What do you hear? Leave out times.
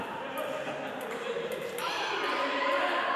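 Table tennis ball clicking off paddles and table a few times, over people talking in the background.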